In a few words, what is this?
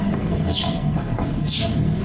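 bird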